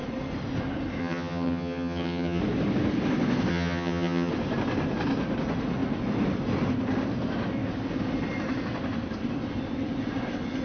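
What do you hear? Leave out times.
Double-stack intermodal freight train's loaded container well cars rolling past.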